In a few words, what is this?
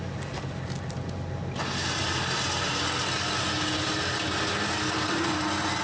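truck engine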